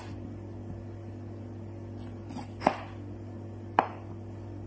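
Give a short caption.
Kitchen knife slicing bitter melon (ampalaya) on a cutting board.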